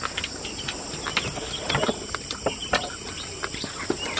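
Steady high-pitched chirring of crickets or similar insects, with scattered light clicks and taps from hands working with bowls and bamboo sticks.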